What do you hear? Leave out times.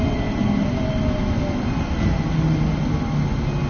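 Keisei 3050-series electric train heard from the driver's cab, rolling into a station.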